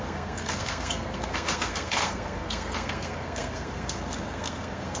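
Scattered light clicks and ticks at irregular intervals over a steady low hum.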